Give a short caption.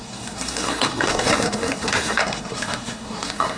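Pink rubber kitchen glove being pulled onto a hand.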